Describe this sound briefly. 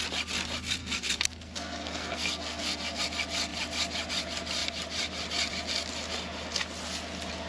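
Folding pull saw (Silky BigBoy 360) cutting through a branch in runs of quick, rasping strokes.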